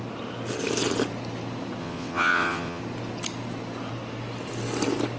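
A man slurping hot soup off a wooden spoon and chewing, in three short noisy bursts, with two light clicks of the spoon against the earthenware bowl, over a steady low hum.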